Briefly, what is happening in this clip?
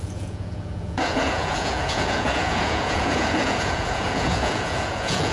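Cabin noise inside a local diesel train: a steady low hum.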